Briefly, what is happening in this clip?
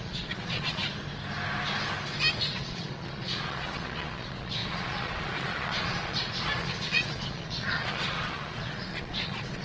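Zebra finches calling over and over with short, high chirps and beeps, mixed with bursts of wing fluttering and rustling in the cage. A steady low hum runs underneath.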